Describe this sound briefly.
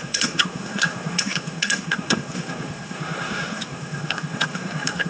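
Hand ratchet clicking in short runs as a lower intake manifold bolt is turned.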